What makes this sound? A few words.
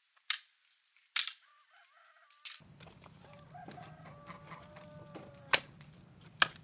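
hoe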